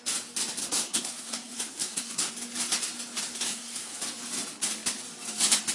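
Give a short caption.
Electric arc welding: a dense, irregular crackling and sputtering over a steady low hum.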